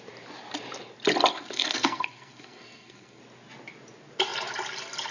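Water poured by hand from a container into an aquarium, splashing into the tank. The loudest splashes come between about one and two seconds in, and a steadier pouring sound starts at about four and a half seconds.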